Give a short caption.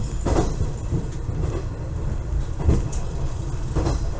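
KiHa 110 series diesel railcar running along the line, heard from inside the rear cab: a steady low rumble of engine and running gear.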